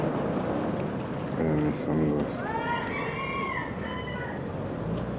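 An animal's call: a high cry that rises and then falls in pitch, about two and a half seconds in, after a shorter, lower voice-like sound about one and a half seconds in.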